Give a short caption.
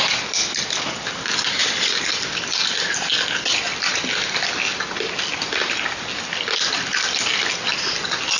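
Two people biting and chewing chicken feet and fries: a steady run of short eating clicks.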